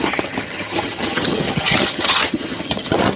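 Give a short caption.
Fish cooking on a wire grill over an open fire: crackling, with scattered clicks and rustles as the grill and fish are handled.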